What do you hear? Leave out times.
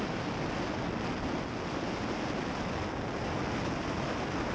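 Freefall wind rushing over a body-mounted camera's microphone, a loud steady rush.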